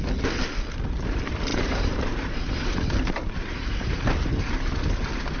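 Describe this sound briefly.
Mountain bike ridden along a dirt trail: steady rolling and rattling noise with frequent short knocks as the bike goes over bumps.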